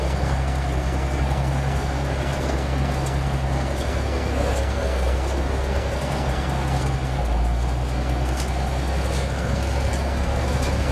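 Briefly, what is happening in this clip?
Zetor 12145 tractor's six-cylinder diesel engine running steadily, heard from inside the cab while it pulls a straw baler, with faint rattling over the deep engine hum.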